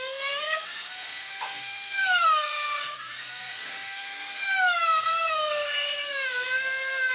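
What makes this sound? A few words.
rotary tool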